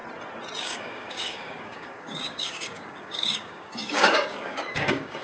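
A potato being peeled by hand with a small blade: repeated short scraping strokes across the skin, spaced about half a second to a second apart. Louder rustling comes in over the last couple of seconds.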